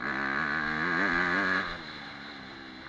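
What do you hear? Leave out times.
Dirt bike engine revving up and down again and again as the throttle is opened and shut through the ride, with several loud full-throttle pulls.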